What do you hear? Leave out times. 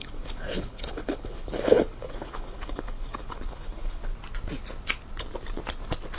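Close-miked crunching, cracking and chewing as cooked hermit crab shell is pulled apart by hand and bitten: a run of small clicks and crackles.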